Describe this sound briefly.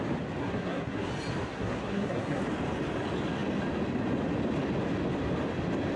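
CSX freight train's cars rolling past at close range: a loud, steady rumble and clatter of steel wheels on the rails, as gondolas, covered hoppers and tank cars go by.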